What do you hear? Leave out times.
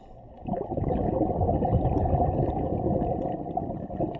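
A diver breathing underwater through a scuba regulator.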